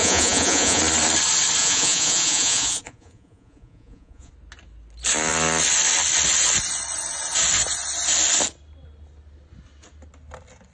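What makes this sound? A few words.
electric ratchet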